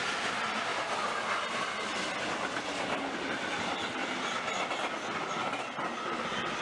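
Container freight train hauled by a class 185 Traxx electric locomotive passing close at speed: a steady loud noise of wagon wheels running and clattering over the rails.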